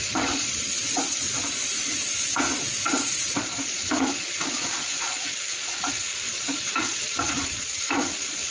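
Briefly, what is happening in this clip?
Button mushrooms sautéing in oil with a tomato-onion masala, sizzling steadily in a frying pan. A spatula stirs them, scraping and tapping against the pan at an irregular beat.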